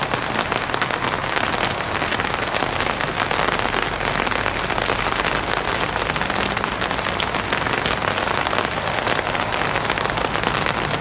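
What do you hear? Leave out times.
Steady rain falling on open umbrellas and wet grass.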